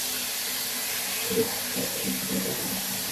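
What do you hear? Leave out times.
Water running steadily into a bathroom sink as a cat is washed in it, with a few brief sounds now and then.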